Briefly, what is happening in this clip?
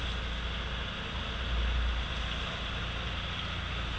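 Motor fishing boat's engine running steadily: an even low rumble with a hiss above it.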